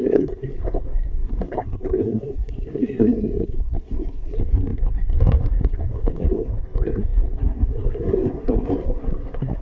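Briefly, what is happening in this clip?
Muffled underwater sound picked up by a camera held below the surface: water moving and gurgling around it, with a low rumble.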